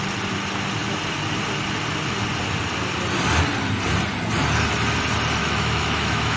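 Steady heavy engine noise from a utility-truck-mounted DTH drill rig and its air compressor running, with a brief surge about halfway through.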